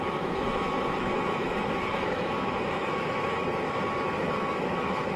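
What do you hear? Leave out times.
Oxy-fuel torch flame blowing steadily into a small crucible to melt silver, a constant hiss with a thin steady whistle.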